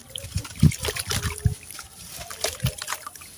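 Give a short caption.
Wet sand-cement chunks crumbled and squeezed by hand over a basin of water, the grit crunching and pattering into the water with trickles and splashes.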